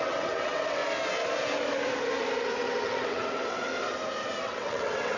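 Formula One cars' 2.4-litre V8 engines running at speed, one sustained high engine note that sinks slowly in pitch through the middle.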